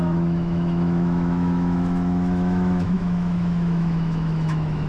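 Honda Civic Type R (FL5) race car's engine running at a steady high pitch, with a brief dip and change about three seconds in.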